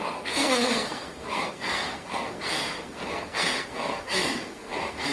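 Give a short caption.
Newborn baby's snuffly breathing.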